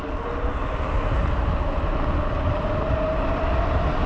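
Steady wind rush and road rumble on the microphone while riding a bicycle, heaviest in the low end, with a faint whine that slowly rises in pitch.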